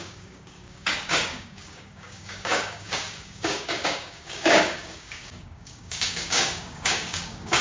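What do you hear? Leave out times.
Protective plastic film and wrapping being ripped and peeled off a new dirt bike, a long run of irregular crinkling, rustling and tearing.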